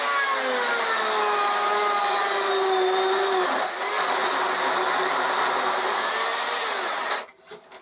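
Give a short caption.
Dolmar electric chainsaw cutting into a block of wood, its motor pitch dipping and recovering as the chain bites.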